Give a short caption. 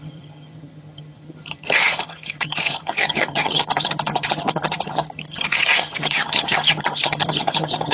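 Close-miked crunching and chewing of a Korean corn dog with a sugar-dusted breadcrumb crust: repeated crisp bites and chewing.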